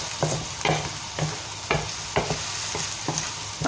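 Chopped onions sizzling in melted ghee in a clay tagine while they are stirred, with a steady frying hiss and several sharp taps and scrapes of the spoon against the clay.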